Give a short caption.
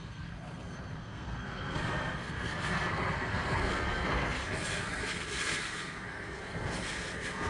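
Typhoon winds blowing in strong gusts with driving rain.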